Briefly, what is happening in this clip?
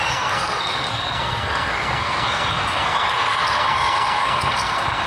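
Din of a large hall full of volleyball courts.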